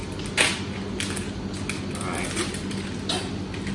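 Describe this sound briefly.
Light taps and scrapes as plain flour and cocoa powder are tipped and scraped from a bowl into the stainless steel bowl of a stand mixer, over a steady low hum.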